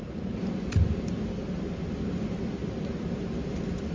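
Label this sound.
tape dispenser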